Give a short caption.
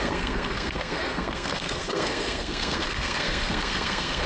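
Fat-tyre mountain bike rolling along a wet trail, with wind buffeting the microphone and the tyres and frame rumbling.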